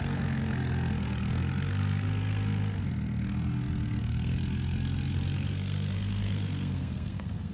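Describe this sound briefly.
Honda Fourtrax 300 ATV's single-cylinder four-stroke engine working hard under throttle as the quad plows through deep snow, its pitch dipping and climbing again a few times.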